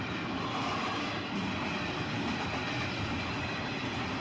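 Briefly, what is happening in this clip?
Double-stack container freight train rolling past, a loud, steady noise of its wheels on the rails.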